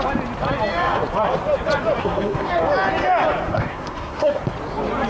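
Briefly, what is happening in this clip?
Footballers shouting and calling to each other on the pitch.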